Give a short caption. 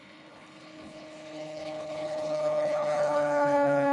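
Electric RC AT-6 Texan model's Axi motor and 20-inch propeller whining on a pass overhead.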